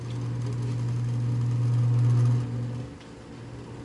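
A steady low hum at one pitch swells louder over about two and a half seconds, then drops back to a fainter hum at the same pitch that carries on. Light crackling sits over the loud part.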